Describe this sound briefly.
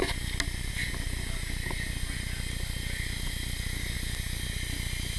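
Blade mCX Tandem Rescue micro RC helicopter's small electric motors and twin rotors whining steadily in flight, with a few sharp knocks.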